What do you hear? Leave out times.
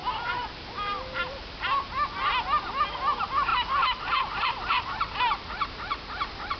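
A flock of geese honking faintly, many short calls overlapping.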